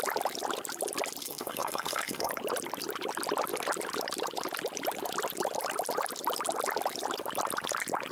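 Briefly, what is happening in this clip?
Water bubbling and splashing steadily: a dense, even run of many small pops and splashes.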